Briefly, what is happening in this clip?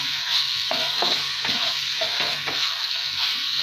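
Paneer cubes, onion pieces and masala frying with a steady sizzle in a kadai.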